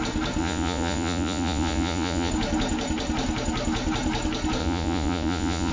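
Single-cylinder hot bulb engine, a century old, running steadily with an even, regular beat.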